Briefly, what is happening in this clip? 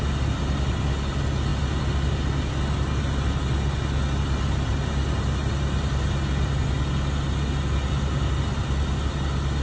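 Helicopter in flight heard from inside the cabin: a steady, loud drone of engine and rotor, with a strong low hum.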